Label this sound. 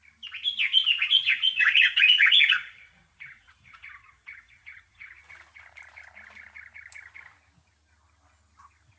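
songbird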